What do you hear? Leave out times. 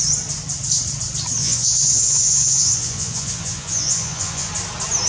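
Forest ambience.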